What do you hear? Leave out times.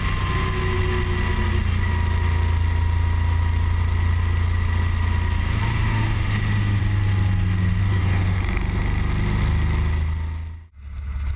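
Motorcycle engine running under way, heard from on board the bike with wind rush.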